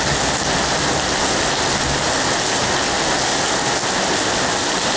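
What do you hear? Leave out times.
Heavy tropical rainy-season downpour: a steady, even hiss of rain falling on roofs and foliage, unchanging throughout.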